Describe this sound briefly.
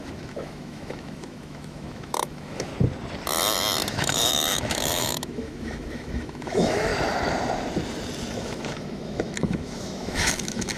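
Baitcasting fishing reel being worked: scattered clicks and knocks.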